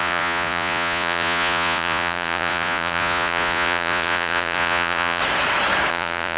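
Steady, even background noise of a rail yard with no distinct events, and a few faint high chirps about six seconds in.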